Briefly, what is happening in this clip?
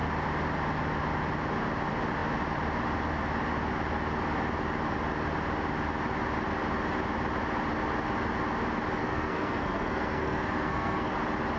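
Light aircraft's engine and propeller droning steadily in the cockpit over a rush of air.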